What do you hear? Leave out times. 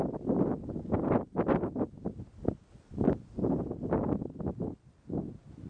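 Wind buffeting the microphone in uneven gusts, with rustling.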